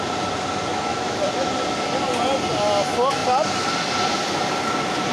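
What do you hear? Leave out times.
Tea-leaf crushing machinery running steadily, a loud continuous mechanical noise with a high, even whine riding over it.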